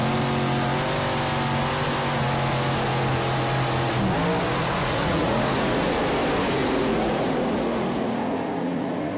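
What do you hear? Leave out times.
Supercharged drag-racing engine of a top alcohol race car idling with a wavering, uneven note.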